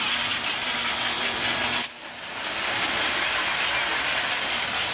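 American Flyer S gauge steam locomotives and their cars running around a small figure-eight track: steady motor hum and wheel noise on the rails with rapid clicking. The sound cuts off suddenly about two seconds in and builds back up.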